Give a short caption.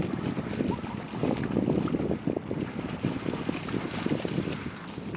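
Wind buffeting the microphone on the shore, with two dogs splashing through shallow sea water.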